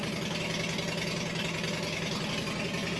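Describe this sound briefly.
Harley-Davidson Twin Cam 103 V-twin running through a Two Brothers Racing 2-into-1 exhaust.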